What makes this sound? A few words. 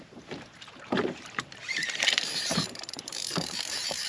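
water lapping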